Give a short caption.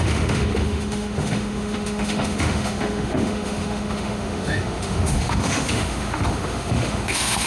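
Refuse truck's Zoeller bin lifter tipping wheelie bins into the rear hopper of a Faun Variopress body on a Mercedes Econic.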